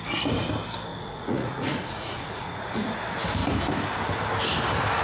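Crickets chirping steadily in the background, with a few light knocks.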